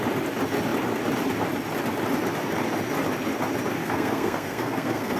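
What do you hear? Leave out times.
Steady heavy rain falling on corrugated metal roofing and garden foliage, an even, unbroken downpour.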